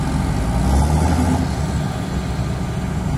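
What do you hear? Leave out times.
Hyundai Smart 210 crawler excavator's diesel engine running steadily.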